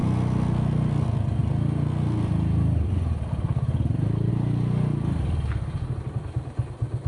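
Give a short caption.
Honda Grand single-cylinder four-stroke engine, fitted in a Honda Win 100 and bored to 115 cc spec, running under way at a steady note.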